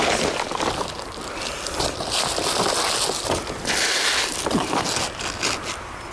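Reflectix foil-bubble insulation crinkling and rustling as it is handled and shifted into place: irregular crackles, with a louder rustle about four seconds in.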